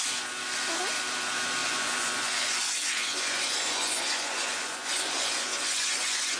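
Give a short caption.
Pressure-washer jet spraying water onto a foam-covered scooter.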